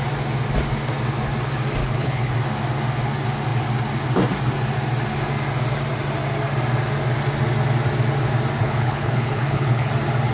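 Steady low mechanical hum of a running kitchen appliance, with one sharp click about four seconds in.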